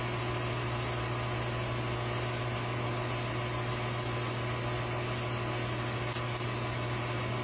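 Steady low background hum, with one sharp metallic click about six seconds in and a fainter click just after, as a small wire retaining clip is pushed into place in a Holley 4000 carburetor's secondary diaphragm housing to hold the check ball.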